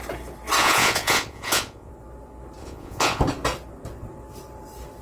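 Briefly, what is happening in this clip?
Kitchen cookware and a cupboard being rummaged for a pan lid.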